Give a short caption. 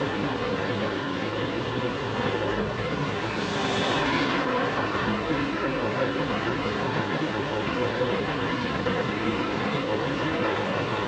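Honda Gold Wing motorcycle engine idling steadily with a constant hum.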